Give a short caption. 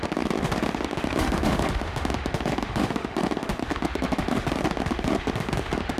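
Japanese aerial firework shells bursting.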